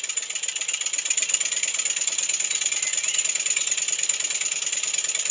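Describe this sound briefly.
Wig-Wag triple inline model steam engine running fast: a rapid, even chuffing patter from its three cylinders' exhaust, with hiss.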